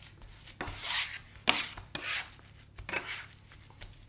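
Seasoned lamb-and-beef mince being pressed and scraped across an end-grain wooden butcher block: a string of irregular wet rubbing and scraping strokes as it is worked into a flat round.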